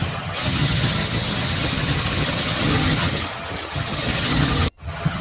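Sewing machine stitching a seam through dress fabric in bursts: it runs fast and steady from about half a second in, slows briefly, runs again, and cuts off abruptly near the end.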